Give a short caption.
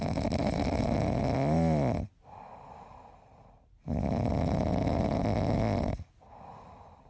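A Pomeranian puppy snoring in its sleep.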